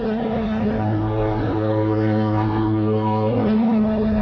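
A cruise ship's horn giving one long, steady, deep blast.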